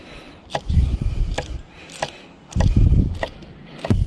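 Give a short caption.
Kitchen knife chopping chives on a wooden cutting board.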